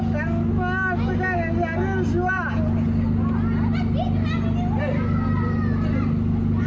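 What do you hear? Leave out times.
The LED-screen truck's engine running steadily, a low even hum.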